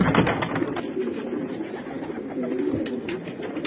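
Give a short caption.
Domestic racing pigeons cooing continuously in a small wooden loft, many low burbling coos overlapping.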